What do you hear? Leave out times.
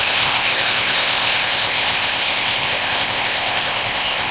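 HO-scale model freight cars rolling past close by.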